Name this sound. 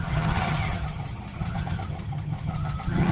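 car engine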